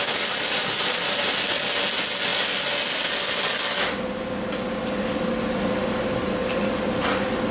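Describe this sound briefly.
MIG welder arc crackling and sizzling as square steel tubing is welded.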